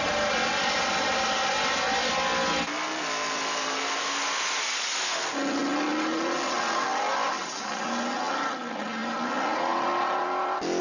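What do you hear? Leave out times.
Drag cars' engines revving hard.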